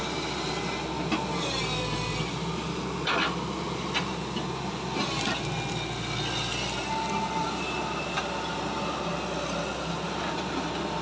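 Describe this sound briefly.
XCMG XE135B tracked excavator's diesel engine running steadily under load as its grapple handles rubberwood logs, with a thin high whine that comes and goes. A few sharp knocks of logs striking each other.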